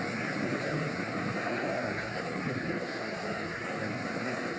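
Steady wash of sea surf breaking and running over a sandy beach.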